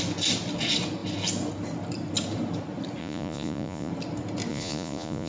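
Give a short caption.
Close-up clicking and crackling of smoked fish (tinapa) being picked apart by hand and eaten: dry skin and small bones snapping, with mouth sounds of eating. The clicks come in clusters of quick bursts over a steady low hum.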